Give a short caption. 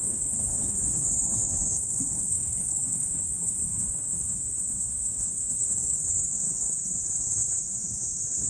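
Dense, steady chorus of insects shrilling: a high-pitched, continuous sound with no pauses.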